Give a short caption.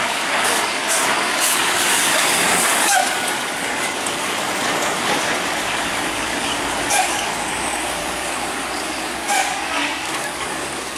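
Hino cargo truck's diesel engine running under load as it takes a hairpin bend and drives off, with a fuel tanker truck following. The engine sound is dense and steady.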